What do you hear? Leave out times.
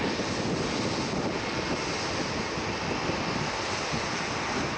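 Boeing 737 airliner's jet engines running steadily as it flies low with its landing gear down.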